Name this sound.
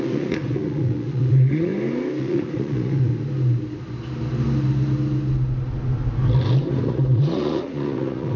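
car exhaust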